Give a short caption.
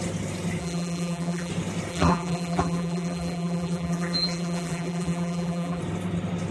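Water running into a kitchen sink as a pan of cooking water is drained, over a steady low hum.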